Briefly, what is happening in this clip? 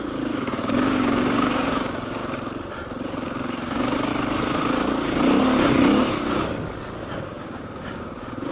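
Dirt bike engine running while the bike is ridden along a dirt trail. Its pitch rises and falls again and again as the throttle is opened and closed.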